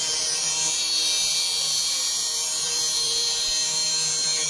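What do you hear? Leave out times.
Electric angle grinder running continuously, its disc grinding along the steel edge of a car door with a steady motor whine under a harsh metal-on-disc hiss.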